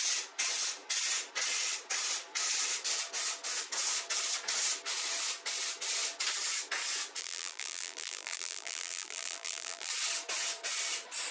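Electric arc welding on a steel tube frame: the arc crackles and hisses in short, even bursts, about two to three a second, as a seam is laid in a series of quick stitch welds.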